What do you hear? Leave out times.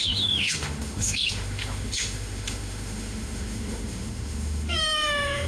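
Budgerigar giving short chirps and clicks.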